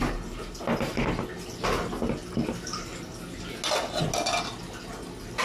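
Metal spoon clinking and scraping against a plastic food container, a series of sharp, irregular clatters.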